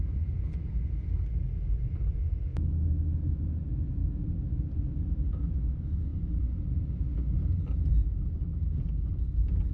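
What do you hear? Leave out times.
Steady low rumble of a taxi driving through town, heard from inside the car: engine and road noise.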